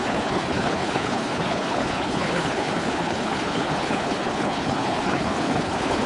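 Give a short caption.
Whitewater rapids on a rocky mountain river: a steady, loud rush of water pouring over boulders.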